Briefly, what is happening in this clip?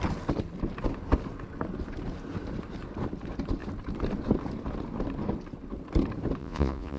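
Enduro mountain bike ridden over rough, rocky trail: an irregular clatter of knocks and rattles from the tyres, chain and frame over the bumps, above a steady rumble.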